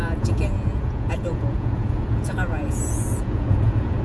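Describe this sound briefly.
Steady low road rumble inside a moving car's cabin, from the tyres and engine while driving.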